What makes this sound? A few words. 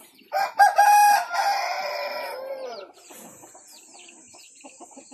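rooster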